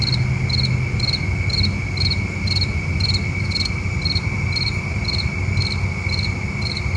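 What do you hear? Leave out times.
Crickets chirping.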